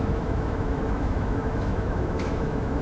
the city, the country & me: december 4, 2013